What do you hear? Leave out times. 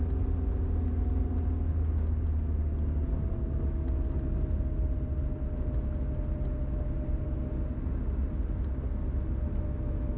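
Car driving, heard from inside the cabin: a steady low rumble of engine and tyres on the road.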